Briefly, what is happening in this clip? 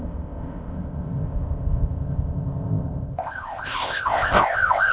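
A low rumble.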